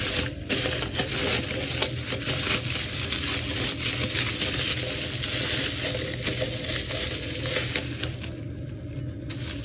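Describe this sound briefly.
Bubble wrap crinkling and rustling as a milk pitcher is lifted out of a cardboard box and unwrapped, with many small clicks and taps.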